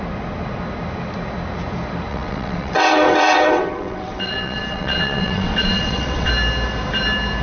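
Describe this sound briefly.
Diesel locomotives of an EMD F-unit-led passenger train approaching slowly, their low engine rumble growing steadily louder.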